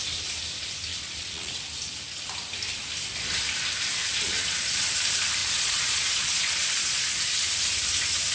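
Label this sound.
frying fish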